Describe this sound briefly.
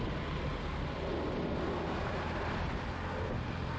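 Motorcycle engine running under way with road and traffic noise.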